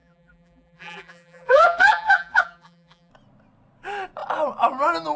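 A woman's wordless laughing and gasping. It comes in three bursts, the second high and wavering. The last is a long, wobbling strained cry that falls in pitch near the end.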